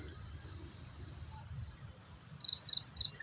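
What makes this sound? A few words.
insects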